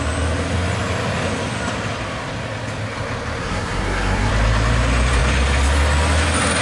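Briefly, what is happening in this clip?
Renault Kerax truck's diesel engine running at idle, heard up close at the open engine bay.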